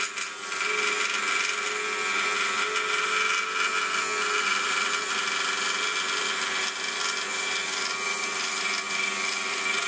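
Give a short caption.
Pégas 21-inch precision scroll saw running at a steady pitch, its blade cutting through a double layer of 3/8-inch wood for an inlay.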